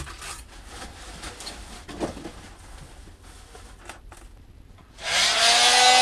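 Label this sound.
shop vacuum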